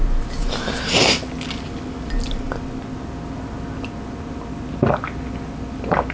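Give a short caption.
Close-miked handling noises: a few brief rustles and scrapes.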